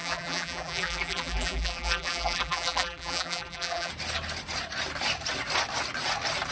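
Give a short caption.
Rapid back-and-forth strokes abrading cured Zpoxy resin over fiberglass cloth on a model airplane fuselage, knocking the resin down by blade scraping and sanding.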